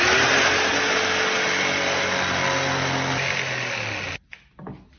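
Black+Decker CurveControl jigsaw running and cutting along a curve in a pine board, a steady buzzing motor with the blade rasping through the wood. It stops suddenly about four seconds in, leaving only a few faint knocks.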